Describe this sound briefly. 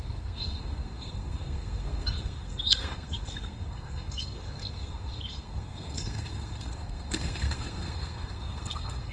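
Scattered short, high bird chirps.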